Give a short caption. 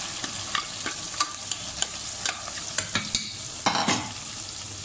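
Marinated chicken sizzling in hot oil in a cooking pot, with a spoon repeatedly scraping and knocking against the pot as it is stirred.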